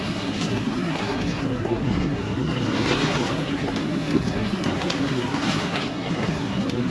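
Wind buffeting the microphone over water slapping against the hull of a small drifting boat on a choppy sea: a steady rushing noise with a few faint ticks.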